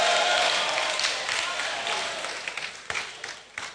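Congregation laughing and applauding. The noise fades steadily over about three seconds, leaving a few scattered claps before it dies out near the end.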